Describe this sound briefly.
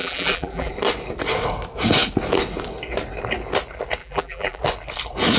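Close-miked slurping and chewing of spicy Korean mixed noodles (bibim-guksu).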